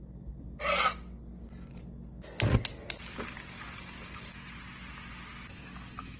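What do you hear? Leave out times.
Kitchen clatter.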